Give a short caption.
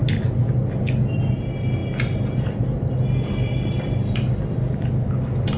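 Eating by hand: soft squishes and clicks of fingers mixing rice and curry on a plate, with chewing, over a steady low hum.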